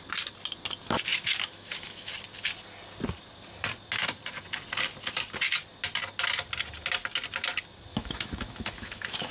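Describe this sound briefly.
Repeated small metallic clicks, taps and rattles of hands fitting a nut and handling a 1970s radio chassis, coming in irregular clusters with short pauses between them.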